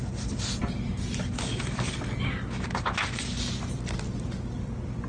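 Paper picture-book pages rustling as a book is flipped and handled on a wooden table, with scattered light ticks and one sharper knock about three seconds in, over a low steady hum.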